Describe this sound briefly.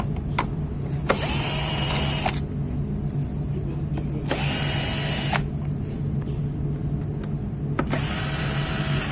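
Cordless drill-driver undoing the bolts of a Piaggio Vespa S50's transmission cover.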